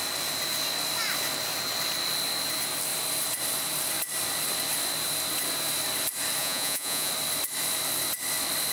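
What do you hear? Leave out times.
Corn snack extruder line running.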